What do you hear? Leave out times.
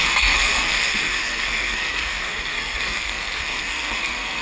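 Whitewater rushing past a slalom kayak running rapids, a steady churn of water with a low rumble beneath. Sharp splashes come at irregular moments.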